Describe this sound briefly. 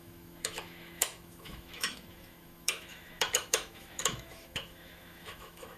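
Tools and metal bicycle parts clicking and clinking during a mountain bike build.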